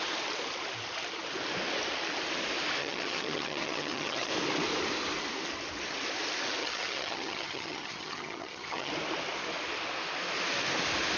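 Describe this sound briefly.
Small waves lapping and washing up on a sandy beach.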